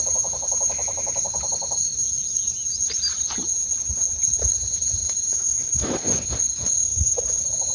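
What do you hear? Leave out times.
Night insect chorus.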